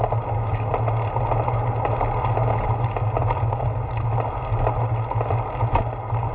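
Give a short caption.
Steady rumble of a bicycle rolling along a paved path, with tyre and wind noise picked up through a handlebar-mounted GoPro action camera.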